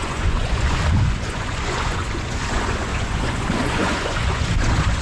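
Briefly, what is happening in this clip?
Surf washing on a sandy beach.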